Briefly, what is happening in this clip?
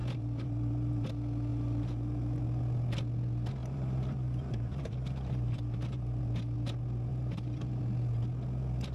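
Excavator's diesel engine running steadily under load.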